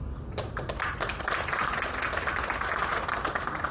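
Audience clapping, breaking out about half a second in and going on as a steady patter of many hands.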